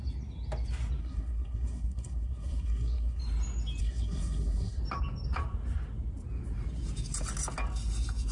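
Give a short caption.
A new Fram spin-on oil filter being handled and fitted by hand onto its mount: scattered light clicks, clinks and scrapes of metal.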